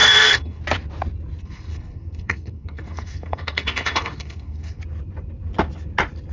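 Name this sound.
wood lathe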